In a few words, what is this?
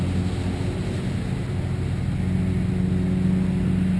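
engine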